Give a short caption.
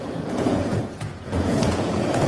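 Skateboard wheels rolling on a ramp, the rumble swelling and fading with each pass.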